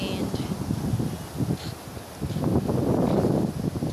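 Wind gusting on the microphone over small waves washing onto a sandy beach, the buffeting swelling in the last second and a half.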